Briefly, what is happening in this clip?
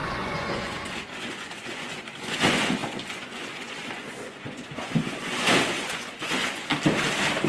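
Clear plastic wrapping crinkling and rustling in irregular bursts as it is pulled and pressed by hand around a boxed ride-on toy car.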